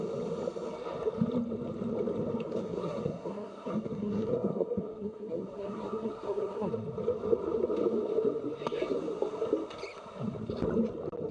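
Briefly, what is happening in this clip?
Muffled underwater noise recorded below the surface of a swimming pool, with the bubbling and gurgling of scuba divers' exhaled breath.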